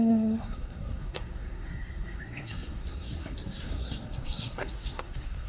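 A drawn-out, slowly falling vocal "ー" ends under half a second in; then, from about two seconds in, a bird chirps in a quick run of short, high, arched notes, with a few faint clicks.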